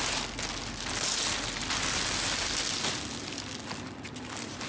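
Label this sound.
plastic bag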